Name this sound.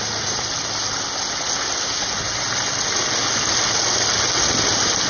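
floodwater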